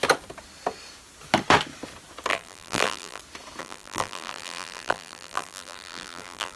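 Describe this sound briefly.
Irregular clicks, taps and knocks of a screwdriver and hands working at a stuck screw in the base of a Dr Nilco Fakir upright vacuum cleaner.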